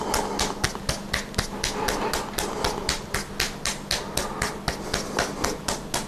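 A hand striking the wrist and forearm in qigong percussive self-massage (pai da gong), an even run of sharp slaps about five a second.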